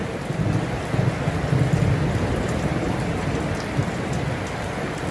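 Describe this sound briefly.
Heavy rain pouring steadily.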